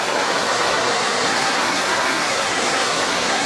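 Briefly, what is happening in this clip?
Steady rush of ocean surf washing up a sandy beach: a continuous hiss that swells a little a couple of times.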